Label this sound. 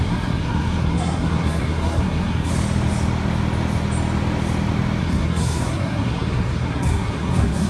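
machine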